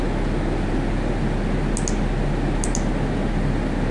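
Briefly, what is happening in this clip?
Computer mouse clicks: a few faint, sharp clicks, mostly in quick pairs of press and release, scattered through a steady low background hum.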